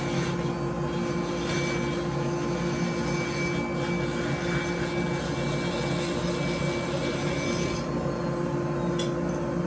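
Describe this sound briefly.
High-speed rotary grinder with a burr grinding out the ports of a Stihl 461 chainsaw cylinder, a steady high-pitched whine over continuous rasping as the metal is cut away.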